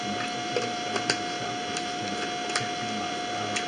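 Steady electrical hum with a thin high tone, and a few faint light clicks from a plastic vitamin bottle being handled.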